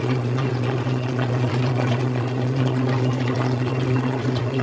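Maytag top-load washer draining: a steady motor hum with water rushing as the pump empties the tub.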